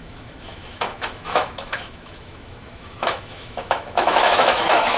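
A disposable aluminium foil roasting pan being handled with oven mitts: a few scattered knocks, then about a second before the end a dense crinkling and rattling of thin foil as the pan is gripped and turned.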